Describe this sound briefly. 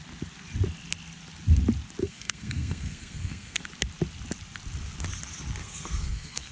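Light rain falling on the pond and around the microphone: a steady hiss broken by scattered sharp ticks, with irregular low bumps throughout.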